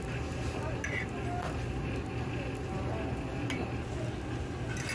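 Hotteok sizzling as they fry in oil on a flat steel griddle. A sharp metal clack, the loudest sound, comes about one and a half seconds in, after a lighter click just before it, and a few lighter clinks come near the end: the metal presser and spatula striking the griddle.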